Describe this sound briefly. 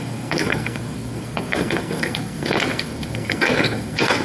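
Irregular clicks and knocks of handling and movement.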